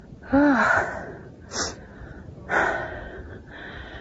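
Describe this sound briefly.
A person breathing hard from exertion.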